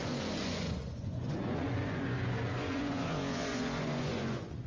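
Drag-race car engine revving hard during a burnout, with tyre-spin hiss. The revs fall away in the first second, climb again and are held high for a couple of seconds, then cut off abruptly near the end.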